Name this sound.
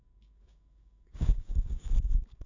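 handling noise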